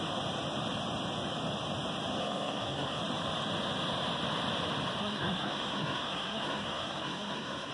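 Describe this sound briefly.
Waterfall plunging over a rock face into a pool.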